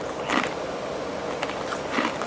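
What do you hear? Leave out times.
A Pringles potato crisp crunching as it is chewed.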